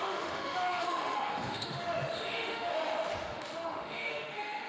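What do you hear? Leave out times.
Gymnasium sound of a basketball game in play: indistinct voices from players and crowd echoing in the hall, with a basketball bouncing on the hardwood floor and scattered sharp knocks.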